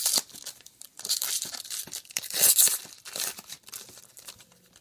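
Foil trading-card pack wrapper torn open by hand and crinkled, in a run of ripping strokes loudest about halfway, then dying down to light rustling.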